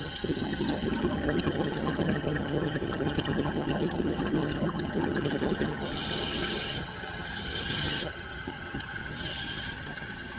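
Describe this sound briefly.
Scuba diver breathing through a regulator underwater.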